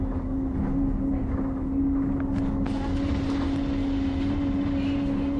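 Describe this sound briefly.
Cabin sound of an Alexander Dennis Enviro200 MMC single-deck bus: a steady drone from the engine and drivetrain over a low rumble.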